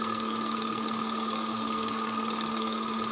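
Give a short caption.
Steady motor hum of an 8mm film projector running, with a constant hiss; it holds one unchanging pitch through the picture cuts.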